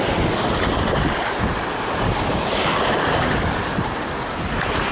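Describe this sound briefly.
Water splashing and sloshing, with wind buffeting the microphone.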